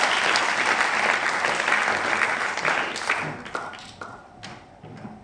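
Audience applauding; the clapping dies away about three and a half to four and a half seconds in.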